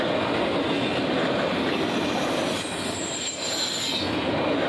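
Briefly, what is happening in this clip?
Union Pacific intermodal freight train's double-stack well cars rolling past at speed: a steady rumble and rattle of steel wheels on rail.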